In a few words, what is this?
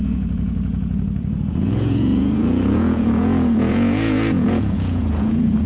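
ATV engine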